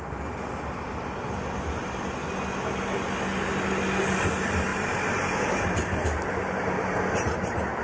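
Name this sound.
tram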